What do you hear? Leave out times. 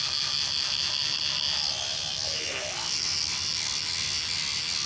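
Bathroom sink faucet running, a steady rush of water into the basin.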